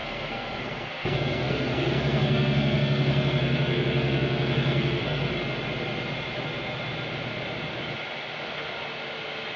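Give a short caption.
Ursus CitySmile 12LFD city bus, heard inside the cabin.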